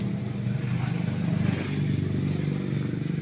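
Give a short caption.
Gasoline chainsaw running at high revs.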